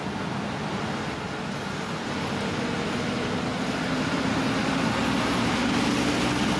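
Motor-vehicle noise, a steady rushing hum that grows gradually louder, with a low engine tone coming in partway through and rising slightly in pitch.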